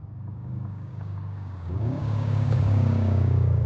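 Straight-piped Subaru WRX STI's turbocharged flat-four exhaust as the car pulls away, getting louder and rising in pitch as it accelerates about two seconds in.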